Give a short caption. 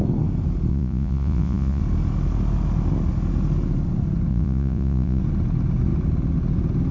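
Motorcycle engines running at low speed as the bikes roll in, the engine note rising and falling a few times.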